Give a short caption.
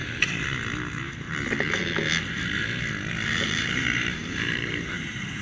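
Motocross dirt bike engines revving on the track, their pitch rising and falling again and again as the riders accelerate toward and over the jumps.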